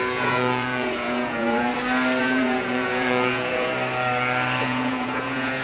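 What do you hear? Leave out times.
Gasoline engine of a radio-controlled aerobatic model airplane running in flight, its pitch rising and falling again and again as the throttle is worked through the manoeuvres.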